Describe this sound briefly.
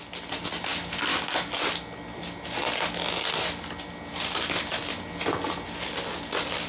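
Parcel wrapping being torn and peeled open by hand, paper and tape crackling and crinkling with plastic wrap.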